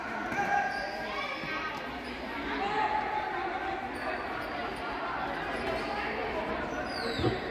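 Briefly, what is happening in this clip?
Futsal ball being kicked and bouncing on a gym court, under voices calling out across a reverberant sports hall.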